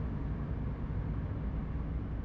中華路一段, Zhongli Dist., Taoyuan City - Railroad Crossing
The train runs through, traffic sound
Zoom h2n MS+XY
Taoyuan City, Taiwan, 18 August